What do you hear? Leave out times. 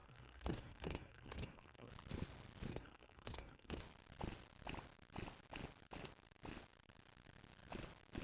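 Male spring field cricket (Gryllus veletis) calling.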